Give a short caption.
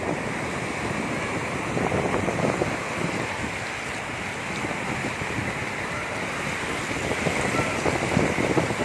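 Small waves breaking and washing up a shallow beach, a steady surf wash, with wind buffeting the phone's microphone in several louder gusts.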